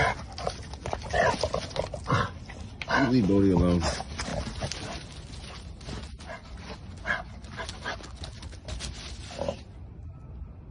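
Two American bully dogs playing rough, with short growls and grunts in the first half, the loudest a longer wavering growl about three seconds in, and paws scuffling through wood chips.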